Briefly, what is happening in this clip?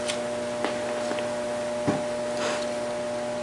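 Steady electrical hum of several tones.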